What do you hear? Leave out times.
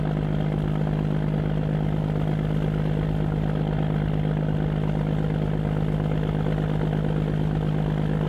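A boat's inboard engine running steadily at a constant speed and pitch, heard from on board while it tows another boat on a taut line.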